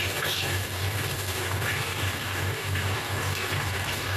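Bell pepper and fish pieces sizzling in a hot wok, with a metal spatula scraping and stirring them about half a second in. A low steady hum runs underneath.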